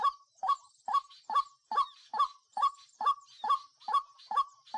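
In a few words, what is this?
bird call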